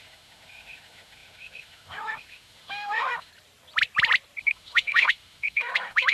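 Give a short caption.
Quail calling over and over.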